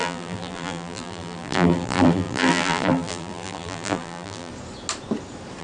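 Three sharp knocks close together about two seconds in, then a few light clicks: the melted string of lights and a metal spatula are handled and knocked against a wooden tabletop.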